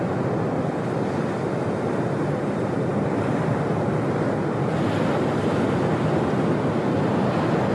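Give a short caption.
Ocean surf.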